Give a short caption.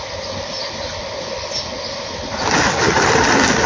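Hand-cranked rotary drum grater grinding shelled walnuts into crumb, in three long spells of rasping cranking.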